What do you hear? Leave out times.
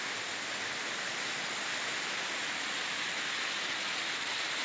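Stream water rushing over rock slabs in a shallow cascade.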